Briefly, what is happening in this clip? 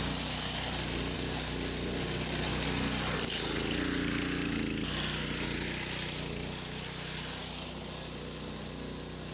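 Small gasoline engine of a walk-behind slice seeder running steadily under load as it cuts through thatch, growing louder and fainter several times as the machine passes back and forth.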